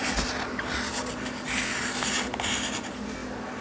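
Yellow wooden pencil scratching on lined notebook paper in short drawing strokes, busiest in the first three seconds and fainter near the end.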